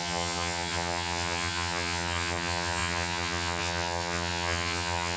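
Heavy rain falling steadily, with a stream of runoff pouring off the roof onto the courtyard floor.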